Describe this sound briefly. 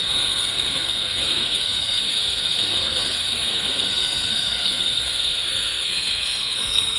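Sukhoi Su-30MKI fighter's twin AL-31FP turbofan engines running with a steady high-pitched whine of several close tones.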